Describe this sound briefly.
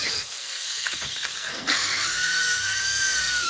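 Cordless drill boring into plywood in long runs, its motor pitch rising and falling as the trigger is squeezed and eased.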